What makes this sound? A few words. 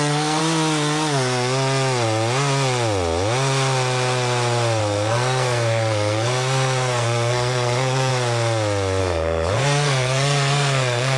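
chainsaw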